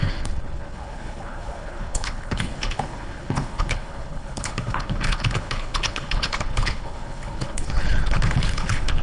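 Computer keyboard keys tapped in short, irregular runs as shortcuts are entered, with a busier, louder run of taps near the end.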